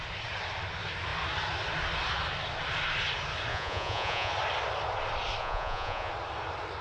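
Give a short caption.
Boeing 737-800's CFM56 turbofan engines running at low taxi thrust as the airliner turns on the runway: a continuous jet rush and whine that swells and eases as the aircraft swings round.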